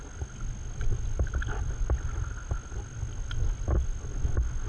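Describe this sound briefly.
Stand-up paddle strokes through calm water: the blade dips and pulls, with splashes, drips and many irregular light clicks and knocks. Under them runs a steady low rumble, with a faint steady high whine above.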